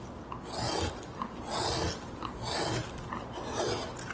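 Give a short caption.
Small hand carving gouge slicing shavings from a walnut stool seat.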